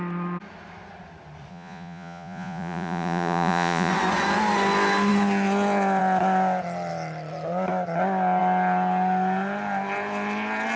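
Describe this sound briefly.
Rally cars' engines at full throttle passing on a gravel stage, their pitch climbing and dropping with each gear change.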